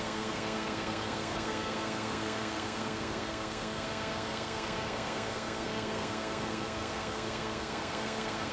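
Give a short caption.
Motor and propeller of an FPV model aircraft, heard through its onboard camera: a steady droning whine at constant throttle, over a hiss of rushing air.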